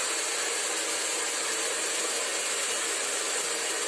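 Hand-held hair dryer running steadily with an even rushing hiss and a constant whine. It is blown against a metal cake ring to warm it so it comes loose from a chilled cream-covered layer cake.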